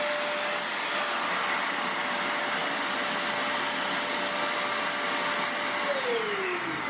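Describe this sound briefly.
Multilaser HO03 1000 W stick/hand vacuum cleaner switched on.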